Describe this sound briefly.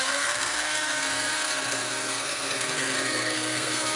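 Electric blade coffee grinder running steadily on whole coffee beans: a motor whine over a high hiss.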